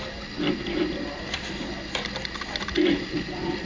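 Light handling of a small die-cast toy car on a wooden table: a few faint clicks and a low murmur, as the car is turned around.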